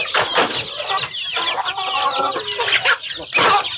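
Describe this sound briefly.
A flock of free-range chickens clucking and calling over one another in a dense, continuous, high-pitched chatter.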